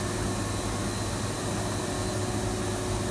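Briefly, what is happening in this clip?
PE extrusion coating machine for paper-cup board running: a steady mechanical rush with a low hum and a few faint steady whining tones, unchanging throughout.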